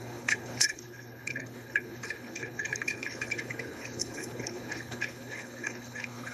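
Many small metallic clicks and ticks as the nut on a chiller filter-drier core's metal top cover is turned off by hand, over a steady low hum.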